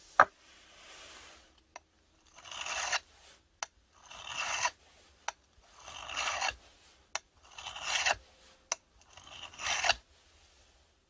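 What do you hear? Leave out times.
Hand-working a steel knife blade.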